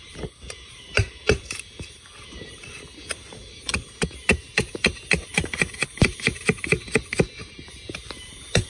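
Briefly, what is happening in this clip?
Wood being chopped by hand: a run of quick, light cuts.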